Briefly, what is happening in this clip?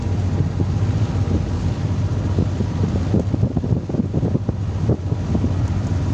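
A fishing boat's engine running steadily under way, a constant low hum, mixed with wind on the microphone and water rushing past the hull.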